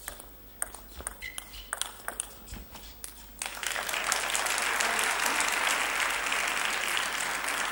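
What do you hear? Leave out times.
A table tennis rally.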